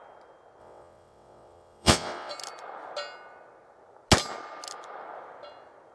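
Heritage Barkeep Boot .22 single-action revolver firing .22 LR: two sharp shots about two seconds apart, the first about one and a half seconds in. Each crack rings out and is followed by a few fainter, sharp echoes.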